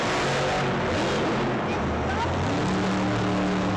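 Bulldozer monster truck's engine running and revving as it drives across the arena floor, very loud on the recording.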